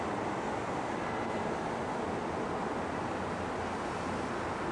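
Hokuso Railway 9000 series electric train moving slowly along a station platform track, giving a steady, even rumble of wheels and running gear.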